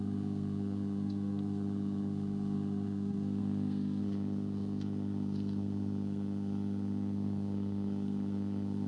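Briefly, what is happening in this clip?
Steady low hum made of several fixed tones held at one level, with a few faint clicks and ticks over it.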